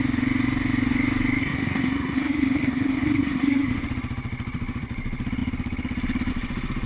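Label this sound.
motorcycle engine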